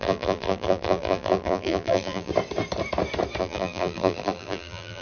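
Siberian husky scratching herself with a hind leg: a rapid, even thumping and rattling of her harness, about six strokes a second, which stops about four and a half seconds in.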